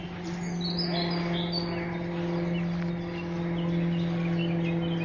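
Outdoor birds chirping and singing in short high calls, busiest in the first couple of seconds, over a steady low hum.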